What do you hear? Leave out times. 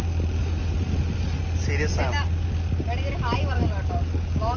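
Motorboat engine running with a strong, steady low drone under talking.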